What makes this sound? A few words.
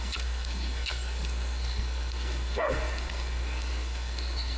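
horse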